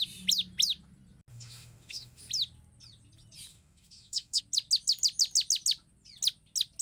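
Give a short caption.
Bar-winged prinia (ciblek) singing.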